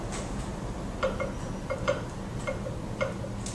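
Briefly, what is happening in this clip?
A spoon clinking against a glass mixing bowl while scooping thick filling.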